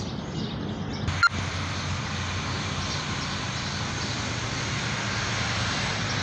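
A single sharp knock about a second in, much louder than anything else, then a steady rushing hiss of outdoor noise.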